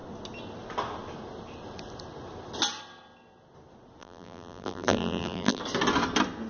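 Snack vending machine dispensing: a single sharp knock about two and a half seconds in as the item drops into the delivery tray, then clattering and rubbing near the end as the push flap of the tray is worked.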